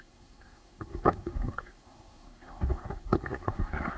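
Sea water sloshing and splashing against a camera held at the waterline, in two bursts: one about a second in, and a longer one near the end.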